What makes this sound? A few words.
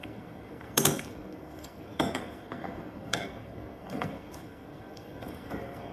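welding gauge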